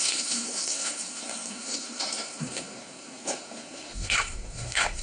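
Hot oil from a kadhai sizzling as it is poured over mashed potatoes and onions, the hiss dying away over about three seconds. Two sharp metal clinks follow near the end.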